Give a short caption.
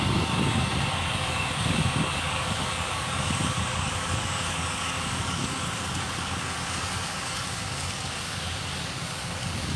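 Yanmar combine harvester running steadily as it cuts rice.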